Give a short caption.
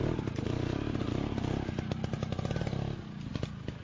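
Trials motorcycle engine running at low revs with short throttle blips and sharp knocks as it is ridden slowly over roots and logs.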